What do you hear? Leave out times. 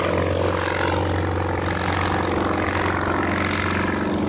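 Yak-52's nine-cylinder radial engine and propeller running.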